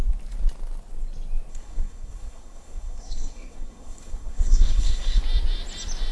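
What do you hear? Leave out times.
Small birds chirping and calling in short, scattered phrases, some as rapid runs of high repeated notes, over a steady low rumble of wind.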